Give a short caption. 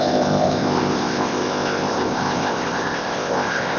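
Helicopter engine and rotor noise, steady and even, starting abruptly, with a thin high whine running through it.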